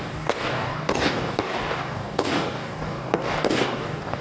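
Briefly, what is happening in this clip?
Weco XXL Red Star Crossette fireworks battery firing.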